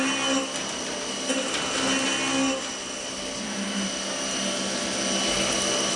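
HAAS TM-1 CNC mill cutting aluminum with an end mill under flood coolant: a steady high whine from the spindle over continuous cutting noise.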